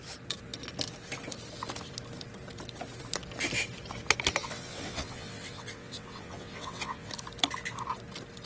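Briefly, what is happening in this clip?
Scattered light clicks, taps and rattles of hands handling a rubber fuel hose and its metal fittings at an engine's fuel filter housing.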